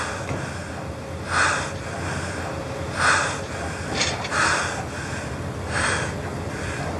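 A person breathing heavily: a string of audible, hissy breaths about every second or so, over a steady low background hum.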